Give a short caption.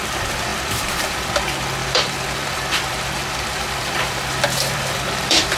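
Hot fat sizzling in pans on an electric hob.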